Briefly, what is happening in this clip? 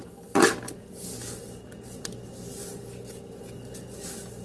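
Pepper mill and salt shaker being worked over raw chicken breasts.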